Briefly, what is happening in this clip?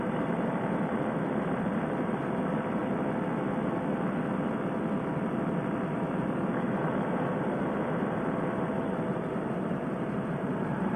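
Fresh Breeze Monster paramotor engine and propeller running steadily in flight, one even drone with no change in pitch.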